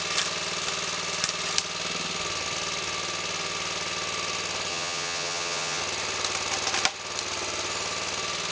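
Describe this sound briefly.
Engine of a Kranman 1750 4WD compact forest machine running steadily while its crane works a TMK 150 felling head.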